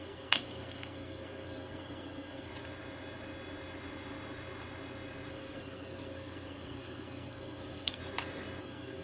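Steady electrical hum, with one sharp plastic click about half a second in and two lighter clicks near the end as a small plastic candy mold is handled and opened.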